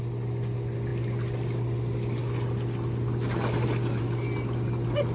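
Hot tub jets running: a steady pump hum under churning, bubbling water, with a splashier stretch around the middle.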